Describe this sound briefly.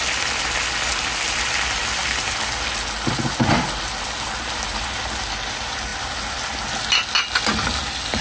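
Chicken, potato and bell pepper sizzling steadily in a pan while a wooden spatula stirs them.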